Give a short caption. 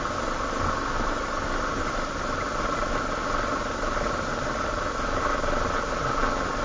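Yamaha Serow 250's air-cooled single-cylinder engine running steadily at low speed.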